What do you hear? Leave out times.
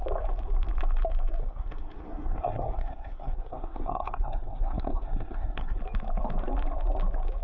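Muffled underwater sound of water moving and bubbling.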